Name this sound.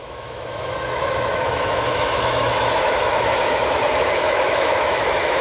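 freight train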